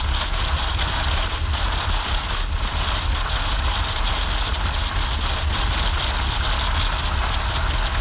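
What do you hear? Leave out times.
Motorcycle riding at a steady road speed: engine and tyre noise under a steady rush of wind on the microphone.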